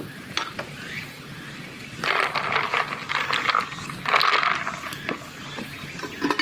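Ice cubes clinking and rattling in a tall glass of whisky-and-soda highball as it is stirred with a stirrer, with scattered single clinks and two louder spells of stirring in the middle.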